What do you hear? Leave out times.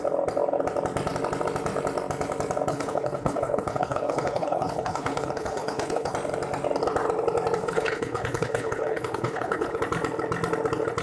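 Makita E2835 two-stroke chainsaw engine running with no bar or chain fitted.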